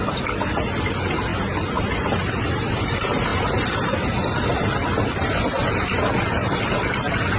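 Fog fluid pouring from a jug through a plastic funnel into a fog machine's plastic reservoir, a steady trickling stream of liquid.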